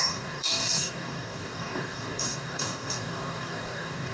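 A few light clicks and knocks of kitchenware being handled, the sharpest about a second in and a small cluster near the middle, over a steady low hum.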